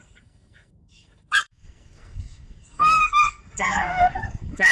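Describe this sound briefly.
A tethered dog barking over and over in sharp, high-pitched barks, some in quick runs.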